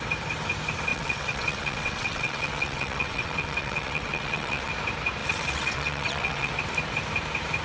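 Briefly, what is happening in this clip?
Engine idling steadily.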